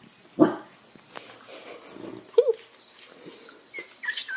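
Newborn corgi puppies whimpering, with a run of short, high, falling squeaks in the second half. Two sharp knocks, about a half and two and a half seconds in, are the loudest sounds.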